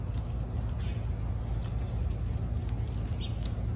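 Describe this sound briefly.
Songbirds at a backyard seed feeder: light wing flutters and small pattering clicks on the feeder tray over a steady low rumble.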